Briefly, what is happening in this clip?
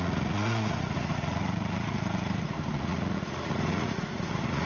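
Two-stroke engine of a 1972 Ski-Doo Olympique snowmobile running while it is ridden.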